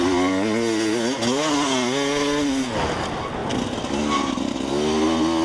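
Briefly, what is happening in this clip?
Enduro motorcycle engine revving hard, its pitch climbing and dropping again and again as the rider accelerates, shifts and backs off through a race special test, heard close up on board.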